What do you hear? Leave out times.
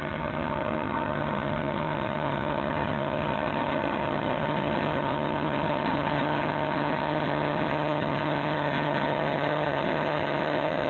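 Norfolk Southern diesel freight locomotive approaching and passing close by.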